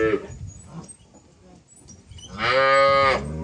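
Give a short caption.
A zebu cow bellowing in a cattle chute.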